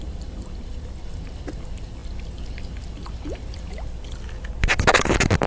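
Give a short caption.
Low wind rumble with scattered light ticks while a lure is reeled in on a baitcasting reel.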